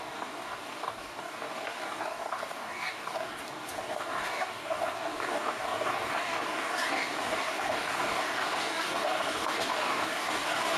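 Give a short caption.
Crackling and rustling of a large bush being dragged out by a pickup truck, growing louder as it comes closer, with two sharp snaps.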